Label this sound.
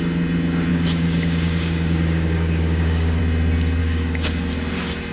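motor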